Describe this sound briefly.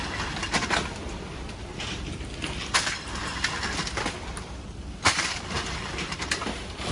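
An engine runs steadily with a low hum, under irregular sharp knocks and clattering.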